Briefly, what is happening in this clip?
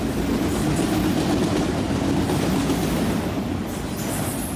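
Freight train of autorack cars rolling past at trackside: a steady rumble of steel wheels on rail with clickety-clack over the rail joints and a few brief high-pitched wheel squeals.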